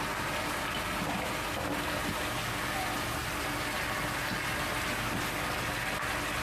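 Onion, curry leaves and green chillies sizzling in oil in a frying pan, a steady sizzle with small scattered ticks, as grated beetroot is pushed in on top by hand. There is one sharper tap about six seconds in.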